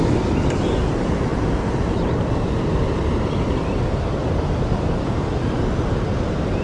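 Steady rush of water churning out of a dam spillway, an even, deep noise that holds constant.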